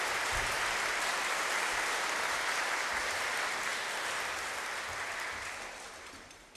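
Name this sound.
applause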